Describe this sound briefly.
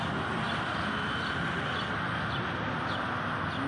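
Steady street background noise of traffic.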